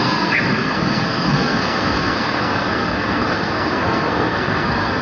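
Steady outdoor ambience: an even hiss with a little wind on the microphone near the start, and one short high chirp under half a second in. The crossing bell is not ringing.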